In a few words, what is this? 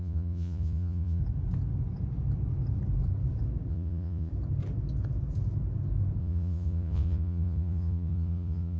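car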